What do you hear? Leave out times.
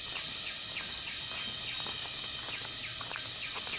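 Forest ambience: a steady high-pitched insect chorus, with a string of short, quick chirps repeating over it.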